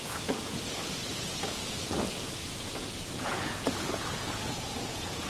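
A steady rushing noise with a few light knocks and clatters scattered through it.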